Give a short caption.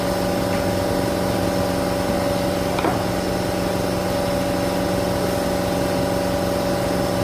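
A machine running steadily with a constant, unchanging hum, with a few faint taps over it.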